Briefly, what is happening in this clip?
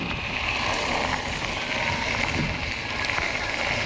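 Mountain bike rolling downhill over a loose gravel track: tyres crunching and rattling on the stones, with wind buffeting the microphone.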